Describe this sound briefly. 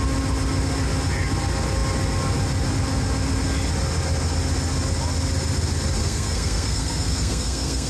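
Two Amtrak GE Genesis diesel-electric locomotives running while standing at the platform, heard up close. Their sound is a steady, loud low drone with a constant hum and a high whine over it.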